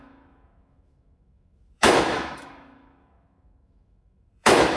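US Arms Abilene .44 Magnum single-action revolver fired twice, about two and a half seconds apart. Each sharp report rings off for about a second in the reverberant indoor range, and the tail of an earlier shot is fading at the start.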